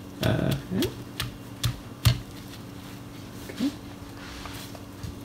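A few light, sharp clicks, like a small bottle knocking against a funnel as it is held upside down to drain the last drops into a graduated cylinder, then a faint steady hum.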